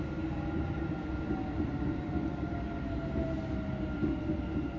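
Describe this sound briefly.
Dubai Metro train heard from inside the car.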